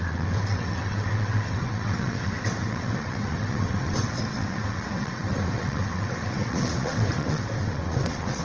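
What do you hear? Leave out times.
Passenger train running at speed, heard from inside the coach: a steady low rumble of wheels on rail.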